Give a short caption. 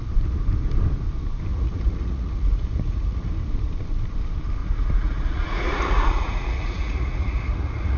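Steady wind rumble on a handlebar-mounted camera's microphone as a touring bicycle rolls downhill.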